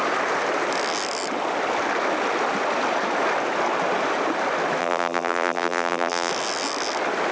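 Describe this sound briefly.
Fast-flowing river running steadily over a stony bed, a broad even rush of water.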